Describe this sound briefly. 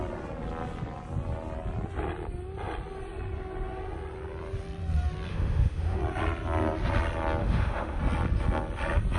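Goblin 500 Sport electric RC helicopter in flight, its rotor blades and motor whining steadily. As it passes and manoeuvres.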